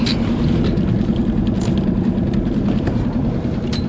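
Small boat's outboard motor idling with a steady low hum, with a few light clicks from the wire crab trap being handled.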